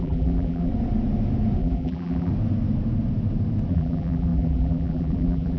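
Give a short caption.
Combine harvester running steadily while harvesting corn, a continuous low machine rumble heard from inside the cab.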